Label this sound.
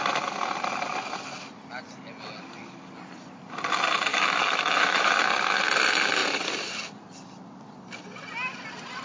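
RC truck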